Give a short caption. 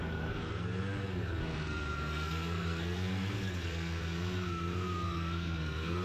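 Taiga Varyag 550 snowmobile's two-stroke engine running under way, the revs rising and falling continually.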